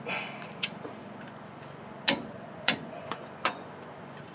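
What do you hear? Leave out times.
Scattered sharp metallic clinks and knocks of hand tools and hardware against a truck's disc brake assembly, about ten separate strikes.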